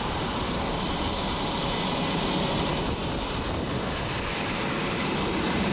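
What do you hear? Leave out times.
F/A-18 fighter jet engines running at high power on a carrier flight deck as a jet is catapulted off and the next one moves onto the catapult.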